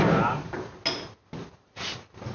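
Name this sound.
knock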